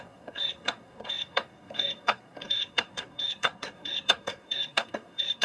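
The Set button on a Real Meal Easy Bake Oven's timer being pressed over and over, about eight times: each press gives a plastic click and a short high beep as the timer steps up by a minute. A faint steady hum runs underneath.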